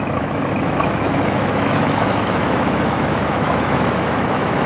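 Harley-Davidson V-twin motorcycle engine running steadily while the bike is ridden along the road.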